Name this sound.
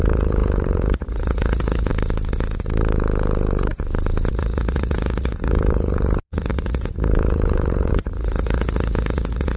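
cat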